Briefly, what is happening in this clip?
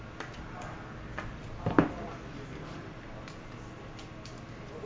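Trading cards and plastic card holders being handled on a table: light scattered clicks, taps and rustles.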